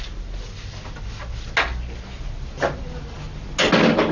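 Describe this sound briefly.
Metal tools and bicycle parts being handled: a few sharp clinks and knocks.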